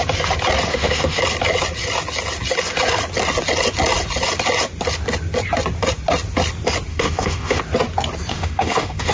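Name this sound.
scraping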